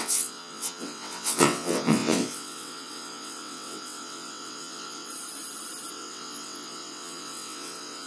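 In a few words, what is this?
cat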